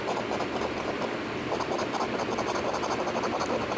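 A coin scraping the latex coating off a paper scratch-off lottery ticket in a rapid run of short strokes.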